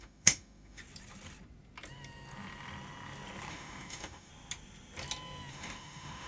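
Grundig 2x4 Super V2000 video recorder's cassette load/eject mechanism being tested on a replacement loading-motor drive belt: a click about half a second in, then the loading motor running with a steady whine for about six seconds, with several mechanical clicks. The replacement belt is the right size but a little thin, which the owner says gives too little torque, so the mechanism can stick.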